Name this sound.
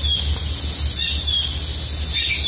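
outdoor ambience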